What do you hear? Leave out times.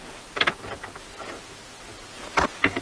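Steel step clamps, bolts and a wrench clinking and knocking against a milling machine table as a part is clamped down.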